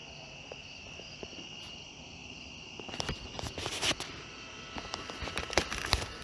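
Crickets trilling steadily as a high, even drone. From about three seconds in, irregular rustles and clicks sound close up over it.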